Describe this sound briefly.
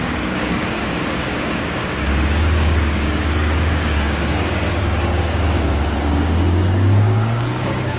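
Ferrari 488 Spider's twin-turbo V8 idling.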